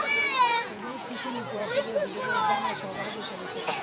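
Several children's voices, high-pitched, calling and chattering over one another, loudest in the first second.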